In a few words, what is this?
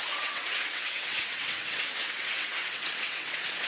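applause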